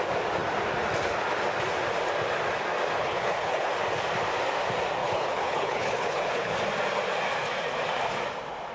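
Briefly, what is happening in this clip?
Long freight train passing at speed, its wagons running steadily over the rails.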